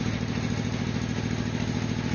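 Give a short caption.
Band sawmill (log bandsaw) running steadily under power.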